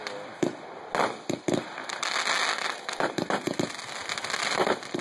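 Consumer firework cakes firing: a dozen or so sharp bangs of shots launching and bursting at irregular spacing, with crackling stars between them.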